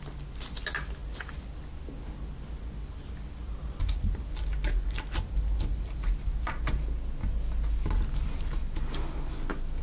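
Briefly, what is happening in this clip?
Small plastic sachets crinkling and rustling in the fingers, with scattered light clicks as confetti sprinkles are tipped onto clear slime and a glass tabletop, over a steady low hum.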